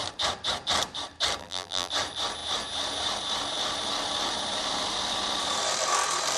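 Power drill with a larger bit boring out a pilot hole in a Jeep Wrangler's steel frame rail. It runs in short bursts about three a second at first, then runs steadily.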